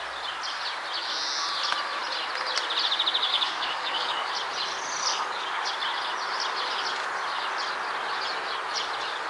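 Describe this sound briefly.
Songbirds singing.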